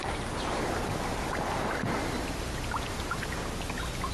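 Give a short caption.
Rowing boat moving quietly under oars: faint water sounds of the rowing.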